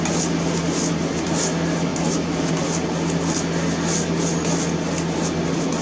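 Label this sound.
paintbrush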